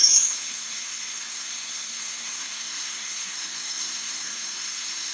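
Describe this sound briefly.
Glassworking bench torch flame hissing steadily.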